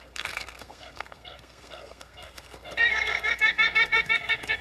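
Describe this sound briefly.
Guanaco alarm calls.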